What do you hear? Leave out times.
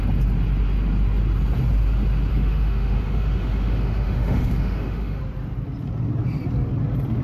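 Steady low rumble of a car's engine and tyres heard from inside the cabin while driving.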